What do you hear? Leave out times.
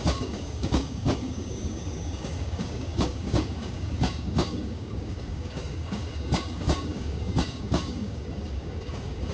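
JR West 281 series electric limited-express train coming into the station and passing close.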